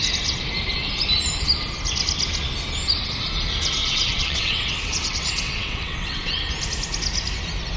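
Forest ambience: birds chirping and trilling again and again over a steady hiss, with a low rumble underneath. It starts and cuts off abruptly.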